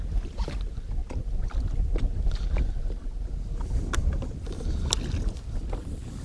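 Wind buffeting the microphone in a loud low rumble, with scattered sharp clicks and taps over it.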